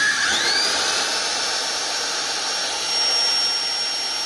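Hitachi 100 V, 350 W hammer drill switched on and run with no load: the motor spins up with a rising whine in the first second, then runs steadily at full speed.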